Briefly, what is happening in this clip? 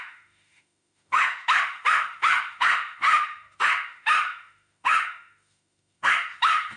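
Yorkshire Terrier barking: a couple of single sharp barks.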